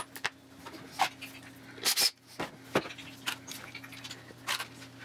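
Irregular light clicks and scrapes as steel nuts are turned finger-tight by hand onto 1/4-inch screws through the board, with a short rustle about two seconds in. A faint steady hum runs underneath.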